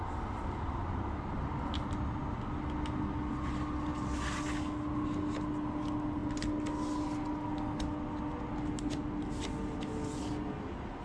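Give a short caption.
Metro light-rail train running between stations, heard from inside the car: a steady rumble of wheels on the rails.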